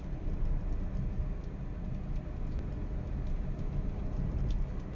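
A car being driven, heard from inside the cabin: a steady low rumble of engine and road noise, with a few faint scattered ticks.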